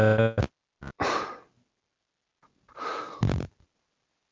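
A voice over a breaking-up internet video call: a clipped half-second fragment of speech, then two short breathy, garbled bursts separated by dead silence as the connection drops out.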